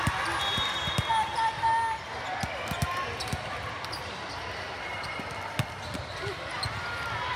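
Volleyballs thudding irregularly on the floor and against hands across a busy multi-court hall, with brief high squeaks of sneakers on the sport-court flooring, over a steady babble of crowd voices.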